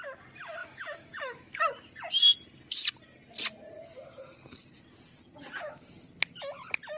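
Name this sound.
bird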